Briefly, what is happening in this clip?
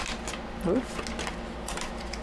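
A deck of tarot cards shuffled overhand in the hands: an irregular string of light clicks as the cards slide and tap against each other.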